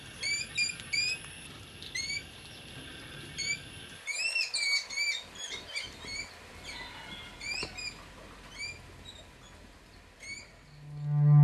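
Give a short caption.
Jungle babblers calling.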